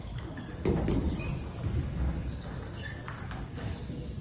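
Scattered sharp clicks of table tennis balls striking bats and tables, heard in a large echoing hall, with a duller thud about a second in.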